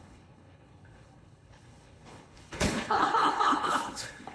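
A refrigerator door shuts with a single sharp knock about two and a half seconds in. About a second and a half of louder, uneven sound follows.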